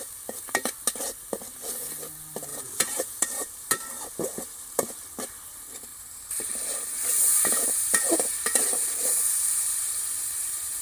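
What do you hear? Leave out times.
Onions and ground spices sizzling in hot oil in an aluminium pot.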